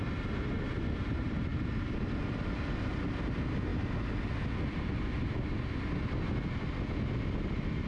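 Yamaha Ténéré 700's parallel-twin engine running steadily at cruising speed in fourth gear, mixed with wind noise.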